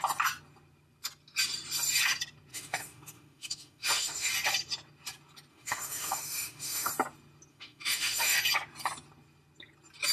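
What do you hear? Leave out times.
Paper pages of a paperback guidebook being leafed through and pressed flat by hand.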